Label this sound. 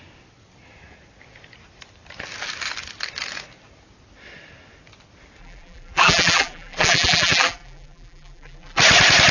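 airsoft gun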